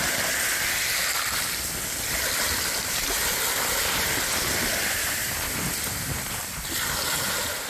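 Small sea waves breaking and washing up a fine pebble beach, with wind buffeting the microphone; the sound fades out at the end.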